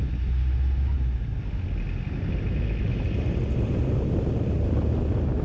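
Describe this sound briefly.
A vehicle driving through town streets.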